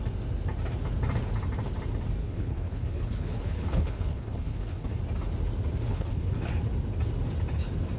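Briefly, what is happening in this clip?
Steady low rumble of a road vehicle in motion.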